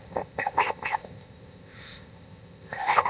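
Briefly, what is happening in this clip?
Domestic white geese honking.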